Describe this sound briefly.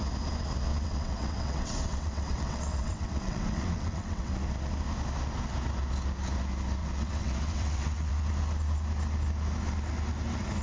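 Passenger coaches of a TCDD diesel-hauled train rolling past a station platform as the train pulls out: a steady, loud low rumble of wheels on the track.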